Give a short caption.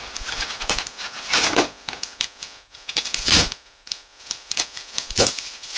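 Plastic snack wrappers crinkling and being torn open by hand, as scattered small clicks and short rustles.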